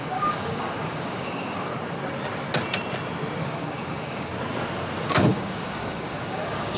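A car door's latch clicks open about two and a half seconds in, and a little over two seconds later the door is shut with a solid thud, the loudest sound.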